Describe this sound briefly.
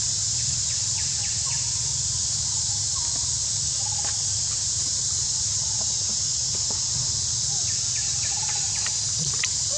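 Steady high-pitched insect chorus.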